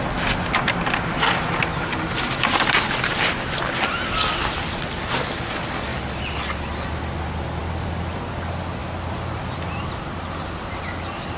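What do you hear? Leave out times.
Outdoor summer ambience: a steady, high, pulsing insect trill runs throughout.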